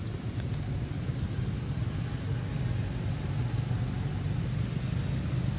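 Steady low rumble of a motor vehicle engine running, with two faint high chirps about two and a half seconds in.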